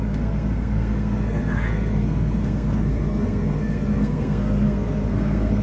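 Large farm tractor running steadily while pulling a loaded grain cart, heard from inside the cab as a constant low engine and drivetrain hum.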